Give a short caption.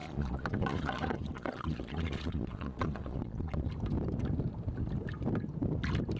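Wind buffeting the microphone over water lapping around a floating walkway, a steady low rumble with scattered small clicks and knocks.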